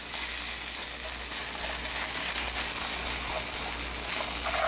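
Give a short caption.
Egg and oil sizzling steadily in a hot rectangular frying pan as a rolled cheese-filled egg omelette is slid out onto a plate with a spatula.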